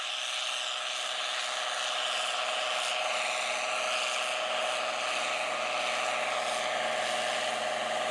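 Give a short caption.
International 6788 2+2 tractor's diesel engine running steadily as it pulls a Cyclo Air planter.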